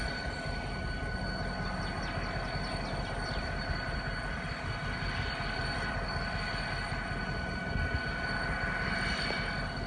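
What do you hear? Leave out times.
Diesel locomotive running at a distance: a steady low rumble with a thin, steady high whine above it.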